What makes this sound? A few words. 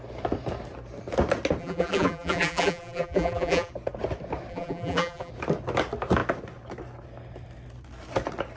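plastic packaging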